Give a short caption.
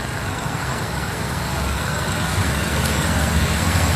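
A vehicle engine running at low revs.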